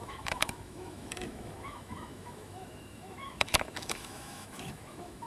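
Free-range chickens clucking softly, short low calls scattered through. Several sharp clicks cut in, about half a second in and a cluster about three and a half seconds in, the loudest sounds here.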